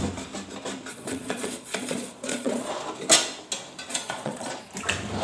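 Putty knife scraping wet, soaked sticker paper off a glass pane in short strokes, giving a run of small scrapes and clicks, with one louder sharp sound about three seconds in.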